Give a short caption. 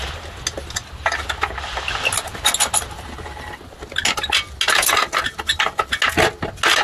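Hand ratchet with a 1/4-inch Allen bit loosening a mower engine's exhaust bolts: scattered small metal clicks and taps.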